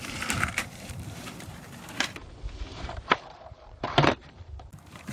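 Skateboard wheels rolling on asphalt, broken by a few sharp clacks of the board popping and landing during flip tricks.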